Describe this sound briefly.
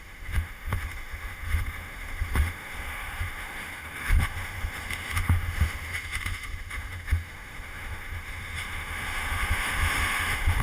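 Mountain bike riding fast down a dirt trail: steady rolling tyre noise and low wind rumble on the microphone, broken by sharp knocks and rattles of the bike over bumps.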